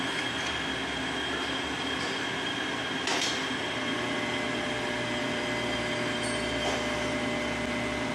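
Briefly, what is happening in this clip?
Web-handling roller line running, a clear plastic film web travelling over its rolls: a steady mechanical whir with a few held whining tones.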